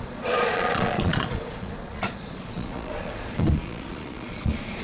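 Bread dough being rolled up and handled on a stainless-steel work table: scattered light taps, then a heavy thump about three and a half seconds in and a smaller one a second later. A brief pitched sound comes near the start.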